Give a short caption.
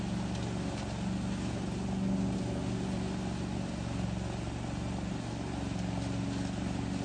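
Truck-mounted leaf vacuum running steadily, its engine and fan sucking leaves up the wide hose into the truck's box: a continuous engine drone under a broad rushing noise.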